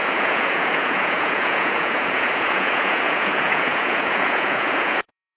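Steady, even rushing of river water flowing past the bank, broken near the end by a brief total dropout to silence.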